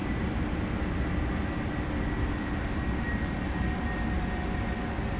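Boeing 747-300 jet engines running at high power during a ground run-up, heard from inside the cockpit as a steady, loud rumble with a faint, high, steady whine over it.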